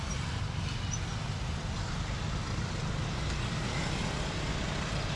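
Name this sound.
street traffic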